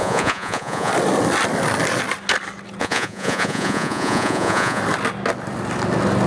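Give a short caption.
Skateboard wheels rolling over asphalt, with several sharp clacks of the board striking the ground.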